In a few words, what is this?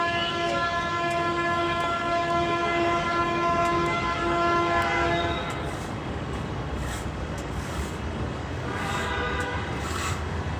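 horn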